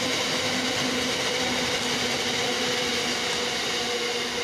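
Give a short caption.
Class 66 diesel freight locomotive passing with its EMD two-stroke diesel running, sounding a tone on its horn.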